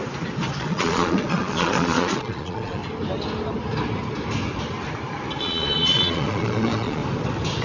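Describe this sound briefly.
Heavy diesel trucks driving past one after another, engines running and tyres on a rough road.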